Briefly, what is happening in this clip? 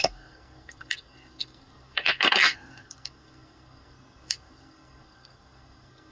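Hands handling glitter slime over a glass baking dish, making scattered sharp clicks and clinks.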